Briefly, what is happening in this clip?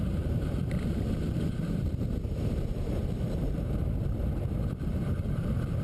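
Car driving steadily on a paved road, heard through a camera mounted on the car: an even, low rumble of engine, tyres and wind.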